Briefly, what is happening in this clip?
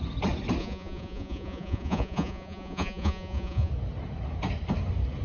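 Nankai 6000 series stainless-steel electric train, two sets coupled, passing through the station without stopping. A steady low rumble runs under repeated sharp clacks of the wheels over rail joints.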